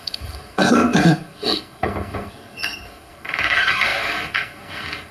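A person coughing twice in quick succession about a second in, followed by a few softer sounds and a hiss lasting about a second near the middle.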